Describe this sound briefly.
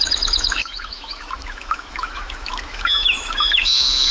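Birdsong.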